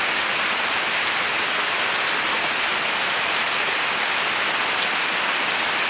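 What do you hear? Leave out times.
Heavy rain falling on oil palm fronds and wet ground: a steady, even hiss that holds at the same level throughout.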